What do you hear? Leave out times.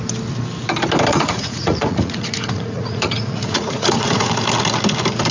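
Metal trailer hitch hardware being handled: scattered clinks, clanks and jingles of safety chains, the coupler and the tongue jack, over a steady low hum.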